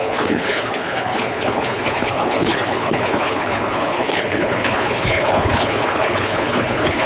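Cardboard parcel being torn open by hand: rustling and scraping of cardboard and packing tape, with a few sharp clicks, over a steady background noise.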